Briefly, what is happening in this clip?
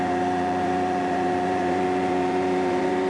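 Rans Coyote ultralight's engine and propeller droning steadily in cruise, heard from inside the cockpit.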